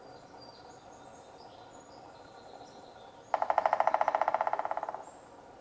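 Pileated woodpecker drumming on a dead tree: a fast, even roll of knocks starting past halfway, about a second and a half long, fading toward the end.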